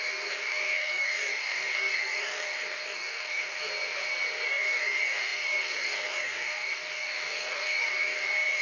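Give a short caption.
Numatic Henry Quick HEN70 cordless stick vacuum running below full power, its motorised brush head pushed back and forth over carpet. A steady motor whine and rush of suction that swells and eases gently with the strokes.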